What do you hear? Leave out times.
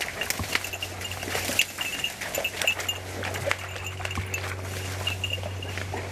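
Rustling and splashing of a hunting dog working through wet reeds and shallow water.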